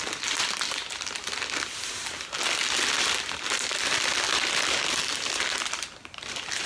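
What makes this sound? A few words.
plastic wrapping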